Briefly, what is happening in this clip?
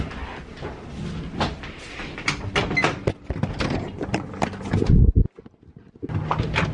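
Hand-held phone handling noise with footsteps and knocks going down stairs.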